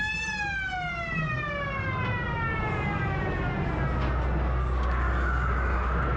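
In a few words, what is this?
siren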